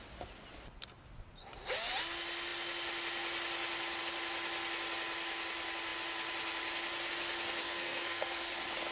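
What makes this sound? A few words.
drill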